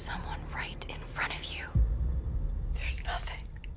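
Whispered voices in a horror film trailer's soundtrack over a low rumble, with a sudden deep boom about halfway through.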